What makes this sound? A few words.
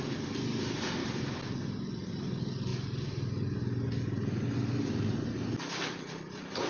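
sheet metal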